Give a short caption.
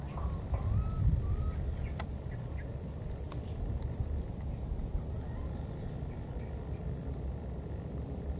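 Forest insects.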